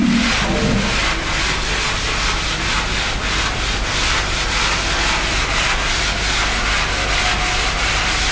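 Hand-drawing strokes rubbing on a writing surface while a graph is sketched: an irregular run of short, scratchy strokes.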